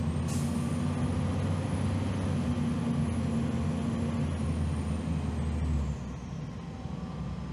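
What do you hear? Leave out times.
On board a 2001 Gillig Phantom transit bus, its Cummins ISM turbodiesel straight-six pulls hard with a high whine that climbs in pitch, holds.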